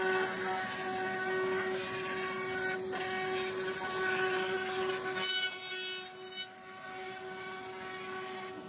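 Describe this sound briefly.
Table-mounted router spinning a bearing-edge cutter with a steady high whine while a drum shell is turned over it, the bit cutting the shell's inner bearing edge with a rough, wavering cutting noise.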